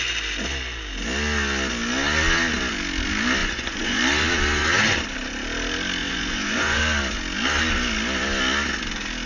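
KTM 200 EXC two-stroke single-cylinder dirt bike engine pulling under load up a steep, slippery hill. The revs rise and fall every second or so as the throttle is worked, with the engine grunting up the climb.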